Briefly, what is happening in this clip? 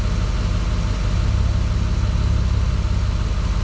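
An engine idling steadily.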